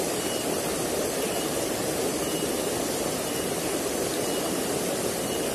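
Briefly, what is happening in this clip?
Fast, shallow river rushing over rocks and small rapids: a steady, even noise of running water.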